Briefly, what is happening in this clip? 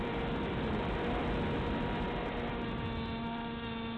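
Electric motor and propeller of a Beta 1400 model plane, recorded by its onboard camera: a steady whine of one pitch over rushing wind noise.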